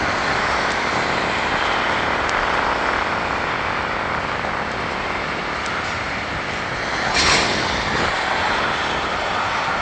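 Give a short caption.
Union Pacific freight train's double-stack container cars rolling past, a steady rumble of steel wheels on rail.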